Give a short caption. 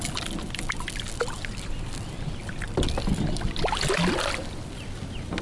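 Water sloshing and splashing beside a kayak as a hooked catfish is brought to the boat, with a few sharp knocks.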